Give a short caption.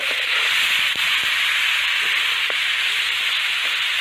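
Pork sizzling in a pan as it cooks down for adobo, a steady frying hiss throughout.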